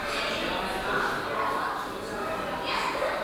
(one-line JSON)
{"title": "stuttgart, rathaus, public exhibition", "date": "2010-06-20 13:50:00", "description": "visitor ambience at an exhibition on the 4th floor of the building\nsoundmap d - social ambiences and topographic field recordings", "latitude": "48.77", "longitude": "9.18", "altitude": "250", "timezone": "Europe/Berlin"}